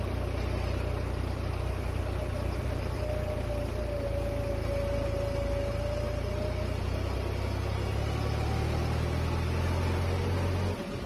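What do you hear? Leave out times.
New Holland 3630 tractor's three-cylinder diesel engine running, heard from the driver's seat.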